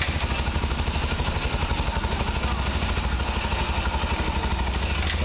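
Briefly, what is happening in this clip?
A motor or engine running steadily, with a rapid, even pulse and a strong low hum.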